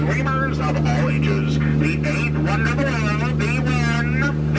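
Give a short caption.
Tour boat's motor running with a steady low hum, with voices talking over it throughout.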